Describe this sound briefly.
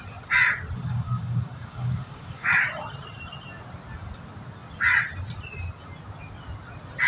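Crow cawing off-screen.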